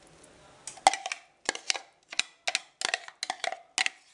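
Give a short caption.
Metal spoon spreading green olive tapenade over a pizza base.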